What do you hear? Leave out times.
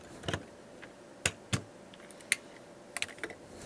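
Irregular sharp clicks and light knocks, about eight in all, from hands working the controls, switches and test leads of a Tektronix 577 curve tracer, over a faint steady hum.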